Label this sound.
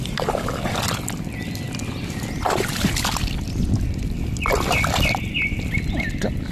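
mud squelching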